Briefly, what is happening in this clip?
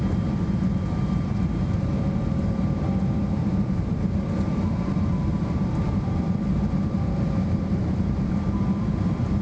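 Steady cabin noise of a Boeing 777-300ER on final approach with flaps extended, heard from a seat over the wing: a low rumble of its GE90 engines and airflow, with a few faint steady whine tones above it.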